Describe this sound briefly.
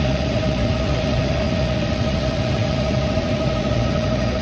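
Turbine helicopter in cruise flight, heard from inside the cabin: a steady rumble of engine and rotor with a constant whine over it.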